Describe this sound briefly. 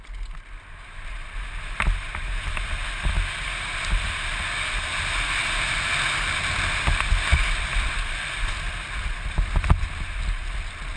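Downhill mountain bike running fast down a dirt trail: wind rushing and buffeting over the helmet-mounted microphone, with frequent rattles and knocks from the bike over roots and stones.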